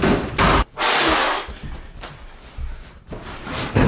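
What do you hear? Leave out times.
A flurry of knocks, bangs and heavy thumps as a person rushes around a room handling and throwing things.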